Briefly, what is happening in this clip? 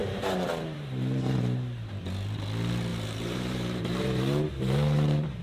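Engine of a modified extreme off-road 4x4 competition truck, revved hard again and again under load as it claws up a steep loose dirt slope. Its pitch rises and falls in long sweeps.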